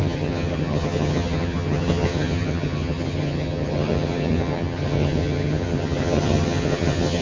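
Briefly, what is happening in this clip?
Freight train cars (tank cars, boxcars and a steel coil car) rolling past: a steady, loud rumble of steel wheels on rail, with repeated clicks and clatter as the wheels cross rail joints.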